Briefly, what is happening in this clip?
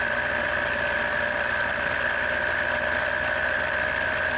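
Paramotor engine and propeller running steadily in flight, a constant drone with a high-pitched whine that holds the same pitch throughout.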